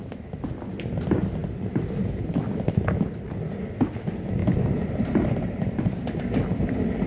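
Footsteps and a hospital bed being wheeled along: faint, irregular taps and clicks over a low rolling rumble.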